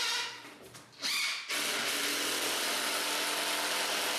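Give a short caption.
A corded DeWalt power tool running against wood.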